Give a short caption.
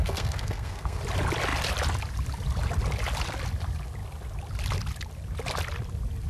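Sea water splashing and lapping in irregular bursts, over a heavy low rumble.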